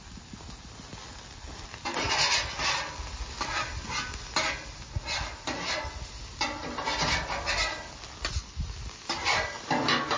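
Sliced mushrooms and onions sizzling on a hot steel flat top griddle. From about two seconds in, metal spatulas scrape and toss them across the cooktop in repeated, irregular strokes.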